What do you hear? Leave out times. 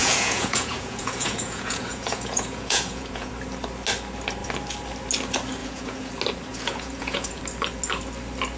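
Scattered sharp clicks and crackles from Siberian huskies rummaging after treats.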